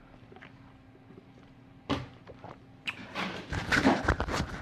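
Handling and movement noise close to the microphone: a sharp knock a little over one and a half seconds in, then a dense run of thumps, bumps and rustling as a person gets up from the table right beside the camera.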